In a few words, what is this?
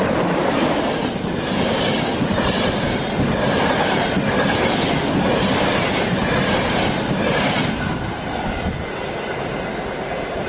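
train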